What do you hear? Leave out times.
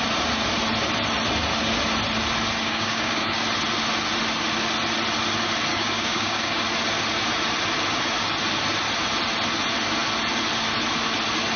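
Veneer peeling production line machinery running: a steady, even mechanical hum with hiss from the line's motors and conveyors, with no knocks or changes.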